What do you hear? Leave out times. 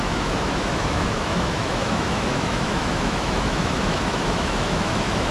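Steady rush of flowing water, growing slowly louder.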